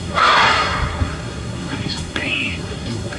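A woman's breathy exhale or sigh, the loudest sound, about half a second in. Two faint high tones follow near the end, each rising and falling.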